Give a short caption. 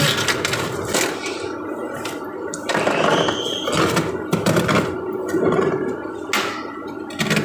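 Ice and frost cracking and clicking as it is broken and pried off a freezer's ribbed plate by hand.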